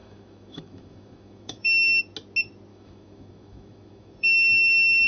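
Multimeter continuity beeper: a short high beep about one and a half seconds in, a quick chirp, then a long steady beep starting near the end as the probes sit across a capacitor, signalling a short there. A couple of light clicks of the probe tips touching the board come before the beeps.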